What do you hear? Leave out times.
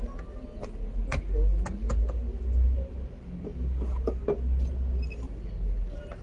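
Scattered clicks and scrapes of a hand tool, a trowel, working at a small block on a tiled tomb slab, over a low steady rumble.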